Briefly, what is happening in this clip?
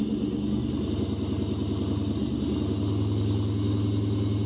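2003–04 Ford Mustang SVT Cobra's supercharged 4.6-litre DOHC V8, just fired up and idling through its twin exhausts.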